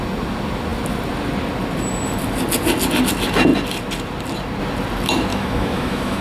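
Table knife sawing through a seared pork steak on a ceramic plate: a quick run of rasping strokes starting about two and a half seconds in, with a sharp click of cutlery just before four seconds and another about five seconds in.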